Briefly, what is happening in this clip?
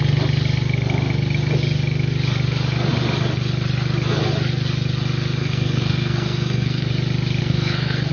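An engine running steadily at a constant speed, with a continuous hiss of water spraying from a fire hose.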